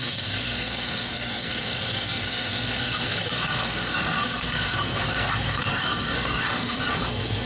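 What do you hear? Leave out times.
Food frying in a hot pan.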